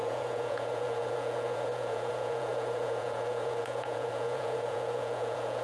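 A small electric motor whirring steadily, with an even hiss, a steady mid-pitched band and a low hum underneath. A few faint ticks sit over it, most clearly about four seconds in.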